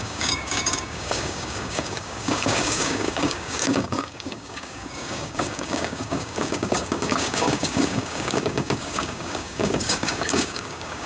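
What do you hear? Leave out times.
Scattered clicks and sharp metal knocks of a wrench on a serpentine belt tensioner, with hands handling the belt and pulleys in an engine bay. The tensioner is turned counterclockwise to slacken the belt and take it off.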